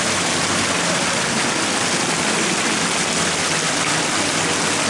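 Fountain water splashing into its basin, a steady rushing hiss.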